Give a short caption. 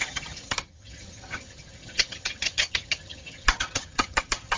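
Hot oil sizzling in a steel wok while a metal spatula scrapes and clicks against the pan, stir-frying minced ginger and scallions.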